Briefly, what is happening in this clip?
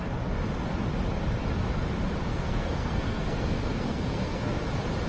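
Heavy ocean surf breaking on a reef: a steady, unbroken rush of waves with most of its weight in the low range.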